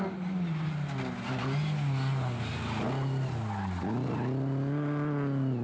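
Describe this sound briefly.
Lada 2101 rally car's four-cylinder engine driven hard.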